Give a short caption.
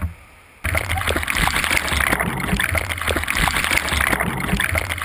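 Surf water rushing and splashing close to a camera at water level in choppy storm waves, loud and dense.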